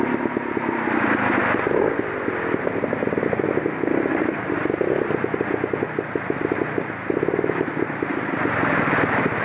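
Trials motorcycle's single-cylinder engine running at low revs in rapid, even pops that swell and fade with small throttle openings. The rush of a waterfall sounds underneath.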